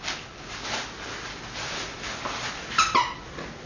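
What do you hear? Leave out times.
A terrier chewing a squeaky plush toy, the squeaker going off in a string of short squeaks.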